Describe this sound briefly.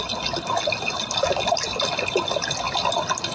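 Freshwater aquarium water trickling and splashing at the surface: a steady, unbroken stream of small drips and bubbles.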